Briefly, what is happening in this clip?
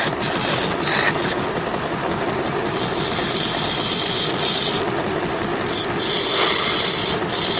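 A wood lathe spinning a wooden table-leg blank while a hand-held turning chisel cuts and scrapes it, a steady rasping that comes and goes as the tool is pressed in and eased off.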